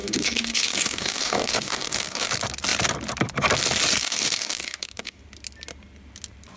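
Crinkly rustling and light clicking of eggs being handled and set into a refrigerator's plastic egg tray, starting with a sharp knock. It thins to a few scattered clicks near the end.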